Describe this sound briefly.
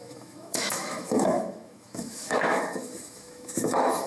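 Irregular sharp knocks and taps of wood on wood, about ten, some in quick pairs, each with a short ringing tail, as pine door-frame pieces are worked on a wooden workbench.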